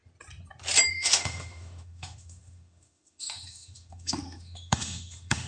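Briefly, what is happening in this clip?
Basketball game play: a ball bouncing and other scattered thuds on the court.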